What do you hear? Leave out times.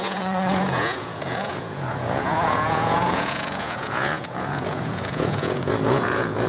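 Several motocross bikes' engines revving up and down, their pitches rising and falling over one another.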